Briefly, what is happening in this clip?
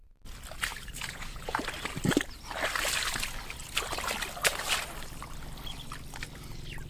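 Water and mud splashing and sloshing in irregular splashes and drips, in shallow muddy water.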